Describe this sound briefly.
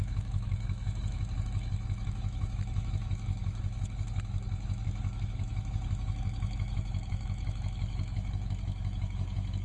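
Ford 289 V8 with a two-barrel carburettor idling steadily, with an even low pulse.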